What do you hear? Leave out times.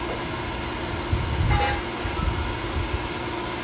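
Exhaust pipe bender running with a steady mechanical hum as exhaust tubing is bent, broken by a few sharp metal clanks at irregular intervals.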